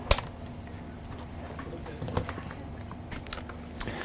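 Light clicks and taps from a handheld key programmer being picked up and handled on a workbench, with one sharper click just after the start and fainter clicks scattered after it.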